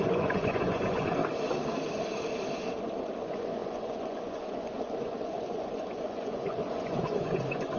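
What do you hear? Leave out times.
A scuba diver's regulator breathing, heard underwater through the camera housing: long bubbling exhalations alternate with two short hissing inhalations, over a steady underwater hiss.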